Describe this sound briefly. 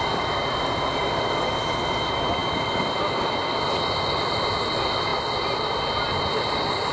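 JNR C57 1 steam locomotive standing in steam: a steady hiss with thin, high steady whines over it, heard close to the cab.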